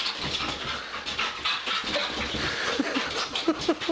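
Dog panting in a quick, steady run of breaths, with a few short whines about three to four seconds in.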